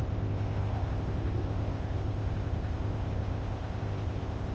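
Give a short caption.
Cessna 172's piston engine and propeller running steadily in flight: a loud, even drone with a low hum, under a constant hiss of rushing air.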